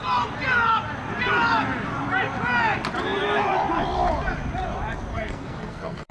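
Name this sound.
people shouting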